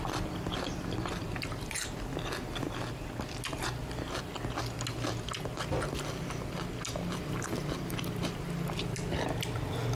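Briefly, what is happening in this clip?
Close-miked eating: biting, chewing and crunching, with frequent short sharp clicks, over a faint steady low hum.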